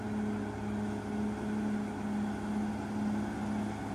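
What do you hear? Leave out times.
CAT D6R XL crawler dozer's diesel engine running steadily under load as the dozer pushes soil and rock with its blade.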